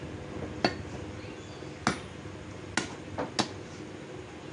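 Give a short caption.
Heavy butcher's cleaver chopping beef on a wooden stump chopping block.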